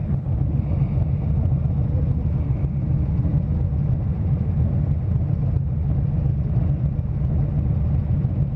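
Harley-Davidson touring motorcycle's V-twin engine running steadily at low revs as the bike creeps along in slow traffic: an even, deep rumble with no revving.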